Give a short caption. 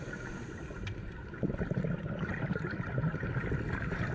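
Underwater water noise recorded during a scuba dive.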